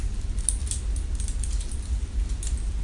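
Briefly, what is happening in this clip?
Gold Rolex watch's metal link bracelet clicking and jingling in the hands as it is handled and slipped onto a wrist: scattered, irregular small metallic clicks over a steady low hum.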